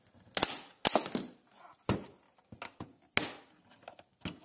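Sharp plastic snaps and clicks, a handful over a few seconds, as a screwdriver pries the pressure-fit black plastic edge strip off the white plastic case of a Clear 4G WiMAX router.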